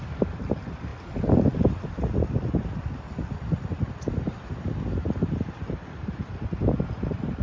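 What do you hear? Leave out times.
Wind buffeting the microphone in uneven gusts: a low rumble that keeps rising and falling.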